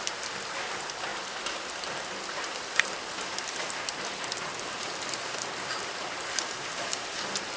Düstere Str., Göttingen, Germany - Sound of rain recorded at the hallway facing the bike yard
Recorder: SONY IC recorder ICD-PX333
Raindrops falling on suface of different materials, including cans, glass bottles, slates, etc.